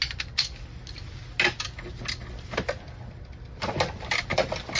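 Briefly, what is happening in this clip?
Ratchet wrench clicking as the axle nut of an electric scooter's rear hub motor is loosened.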